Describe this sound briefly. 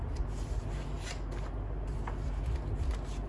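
Pages of a handmade junk journal being turned and handled by hand: paper, kraft-paper and card pages rustling.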